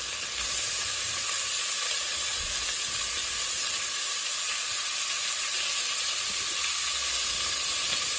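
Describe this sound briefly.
Chicken pieces sizzling steadily as they brown in olive oil in a pressure cooker pot.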